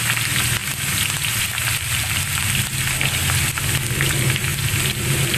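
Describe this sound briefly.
Sliced onions frying in hot cooking oil in a pan for a tarka: a steady sizzle with constant small pops and crackles as the onions turn brown.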